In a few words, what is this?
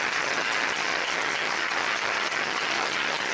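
applause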